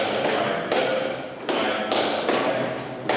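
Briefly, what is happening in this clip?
Shoes stepping on a hardwood floor in a steady repeating rhythm as a small group dances the salsa basic step.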